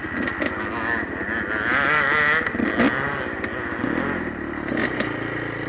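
Dirt bike engines running at idle close by, with one revved up and down briefly about two seconds in.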